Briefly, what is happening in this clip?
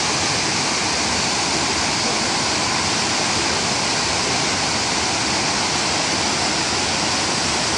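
Waterfall and the mountain creek below it rushing over mossy boulders: a steady, unbroken rush of water.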